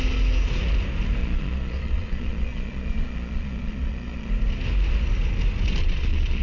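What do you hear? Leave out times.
Motorcycle engine running on the move, its pitch rising and falling a few times with the throttle, under heavy wind rumble on the microphone.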